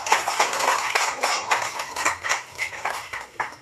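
Applause from a group of people, many quick irregular hand claps that thin out and fade toward the end.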